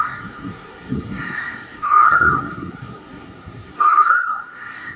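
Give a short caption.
Peacock calling.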